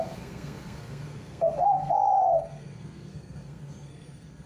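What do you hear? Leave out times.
Spotted dove cooing, its call to a rival.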